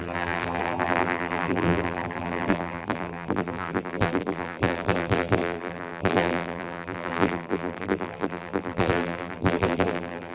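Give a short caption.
RUBRO Event Palm Battery W-105, three fireworks cakes chained together in a fan, firing a rapid string of shots.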